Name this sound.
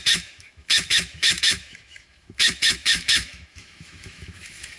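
airsoft gun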